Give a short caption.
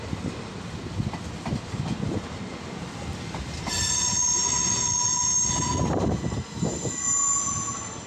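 Steel wheels of a Trenitalia Pop (ETR 104) electric regional train squealing in several shrill tones as it runs through the station's curves and points.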